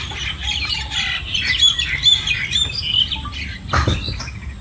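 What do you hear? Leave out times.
Small birds chirping repeatedly, with a few sharp crunches and clicks as a dog chews dry food off concrete.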